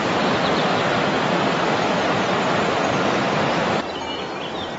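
Steady rushing outdoor noise with no clear source in view, with a faint chirp or two. It cuts off about four seconds in to a quieter background with short bird chirps.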